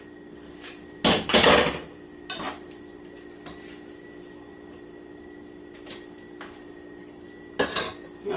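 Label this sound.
spoon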